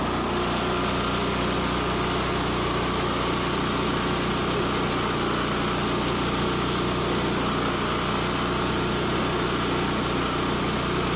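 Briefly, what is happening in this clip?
Multi-purpose chopper/shredder/grinder machine running steadily under load, its multi-blade rotor grinding dry plant material into coarse and fine particles.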